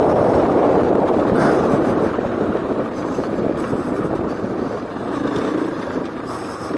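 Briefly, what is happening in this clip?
KTM 450 EXC's single-cylinder four-stroke engine running at speed under heavy wind buffeting on the camera microphone.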